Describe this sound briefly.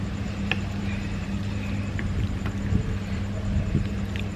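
Metal spoon and fork clinking and scraping against a glass plate of rice and vegetables, a few separate sharp clinks, over a steady low hum.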